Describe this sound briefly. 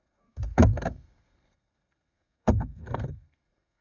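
Rocks being set down on the rocky floor of a tree hollow.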